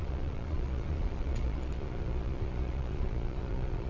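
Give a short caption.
Scania DC9 five-cylinder diesel of a Scania K320UB bus under way, heard from inside the cabin: a steady low engine and road rumble.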